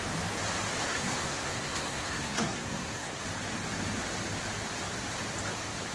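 Steady rain falling, an even hiss, with one sharp tick about two seconds in.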